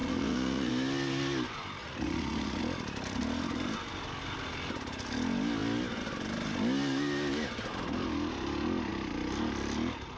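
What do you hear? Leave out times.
Enduro motorcycle engine being ridden hard, revving up and dropping back again and again in short bursts of throttle.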